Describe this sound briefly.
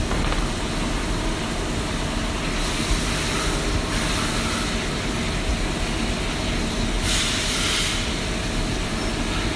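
CNC machining center milling metal workpieces under flood coolant: steady machine hum with splashing coolant hiss, and several stretches of louder high hiss.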